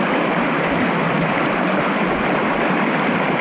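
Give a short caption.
Shallow river running over rocks in small rapids.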